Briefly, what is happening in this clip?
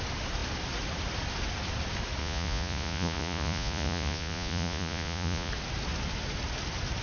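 Steady heavy rain.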